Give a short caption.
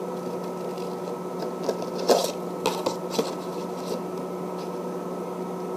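Scissors cutting a triangle out of a paper plate: faint, irregular snips and clicks with short pauses between cuts. A faint steady hum runs underneath.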